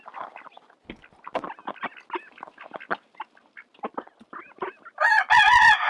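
Ducks dabble and peck soaked grain off the snow, a quick patter of small clicks and slurps. About four and a half seconds in, a rooster crows loudly, its final note held to the end.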